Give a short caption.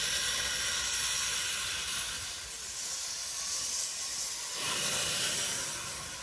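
Steam locomotive venting steam around its cylinders.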